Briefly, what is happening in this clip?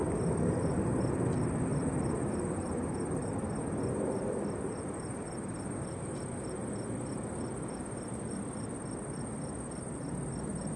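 Boeing 747 jet engines on the landing roll: a steady noisy rush that slowly fades.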